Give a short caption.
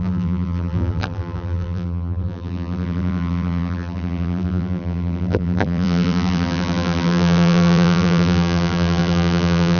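2004 Buick Rendezvous CX with its 3.4-litre V6.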